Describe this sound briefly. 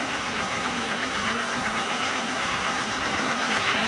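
DAF heavy tractor unit hauling a loaded low-loader, its diesel engine running at slow manoeuvring speed behind an escort van and growing louder as it approaches.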